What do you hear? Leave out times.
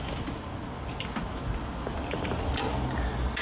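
Hand-turned L-shaped Torx key working a bolt on a van seat frame: scattered light metal clicks and ticks.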